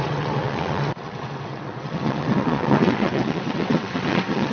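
Steady low drone of the Leopard 45 catamaran's diesel engine pushing the boat along. About a second in the sound changes suddenly to a rough, uneven rushing of wind and water at the helm under way.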